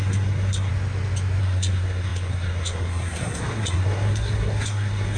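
A vehicle in motion, heard from on board: a steady low engine and road drone, with light, regular ticks about twice a second.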